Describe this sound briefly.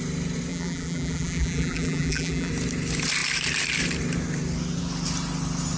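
Steady low hum of a machine running.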